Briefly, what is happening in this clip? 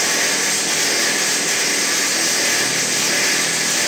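Rock drill on a tunnelling drill rig's boom drilling into the tunnel crown for pipe roofing, with water flushing the hole. It makes a loud, steady din throughout.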